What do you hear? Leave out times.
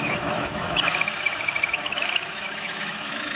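Makita cordless drill turning a 2 3/8-inch hole saw through a cedar plank.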